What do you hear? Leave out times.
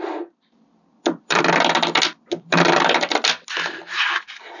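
Small magnetic balls clicking and snapping together as strips and sheets of them are pressed onto a model's walls. Single sharp clicks alternate with stretches of dense rattling and rubbing as the balls shift and roll against each other.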